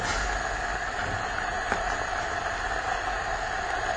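Steady hiss of a pot of water at a rolling boil on the stovetop, with a faint click or two.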